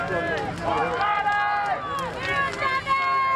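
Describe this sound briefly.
A crowd of many voices shouting and calling over one another.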